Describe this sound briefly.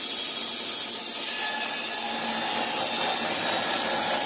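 Electric-motor Wood-Mizer LT15 band sawmill running, its band blade cutting along a board with a steady hissing whir.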